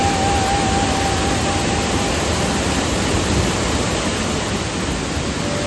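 Shizuku waterfall pouring into its pool: a loud, steady rush of falling water. A thin, high held tone sounds over it for the first two seconds or so.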